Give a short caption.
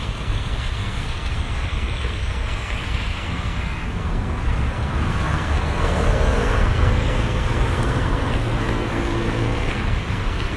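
Wind rumbling on the microphone over a steady outdoor rush.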